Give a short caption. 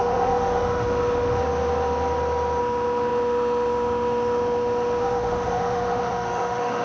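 CSX diesel-electric freight locomotives passing close by, their engines running with a steady whine over a low rumble.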